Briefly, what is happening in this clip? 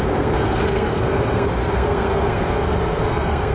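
Gyroor Urban Max C1 electric scooter on the move: a steady motor hum over road and wind noise.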